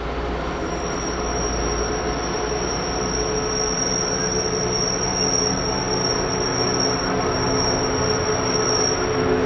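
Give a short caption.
Diesel locomotive approaching, its engine and rumble growing steadily louder as it nears.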